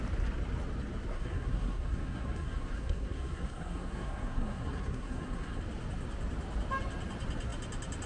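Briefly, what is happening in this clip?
City traffic.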